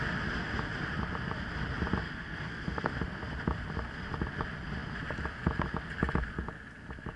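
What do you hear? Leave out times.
Mountain bike riding down a dirt and gravel track: steady wind rush over the microphone.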